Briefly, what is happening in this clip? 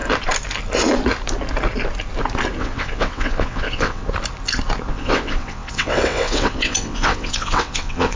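Close-miked eating of cold noodles in broth: wet chewing and crunchy bites with many small mouth clicks, broken by a few louder slurps of noodles.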